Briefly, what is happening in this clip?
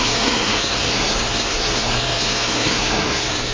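Very hard rain beating on a car's roof and windshield, heard from inside the car as a dense, steady hiss.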